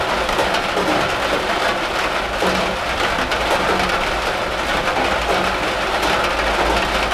Piatkowo district, Marysienki alotments - garage in the rain
rain drops on a metal roofing
Poznań, Poland, 7 June